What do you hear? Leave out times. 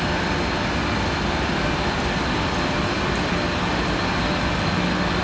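Steady hum and rumble of a large railway station hall where electric high-speed trains stand at the platforms, with no distinct events.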